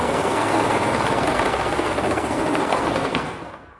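Small gas engine running hard on a homemade hydraulic dyno, driving its hydraulic pump with a fast, steady rattle and a faint whine. The sound fades away over the last second.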